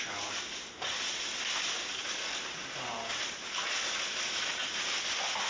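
Shower running: water spraying and splashing unevenly, surging now and then, with a few faint muffled words.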